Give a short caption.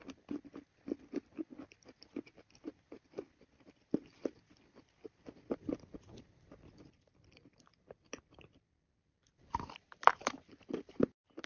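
Dry orange clay being bitten and chewed.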